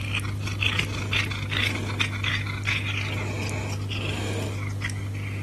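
Cat chewing and biting on a meat cat-stick treat: faint, irregular wet mouth clicks and smacks, over a low steady hum.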